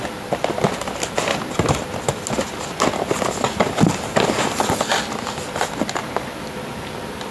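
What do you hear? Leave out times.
Cardboard model-aircraft box being handled: scattered faint rustles and light taps as it is picked up and turned over.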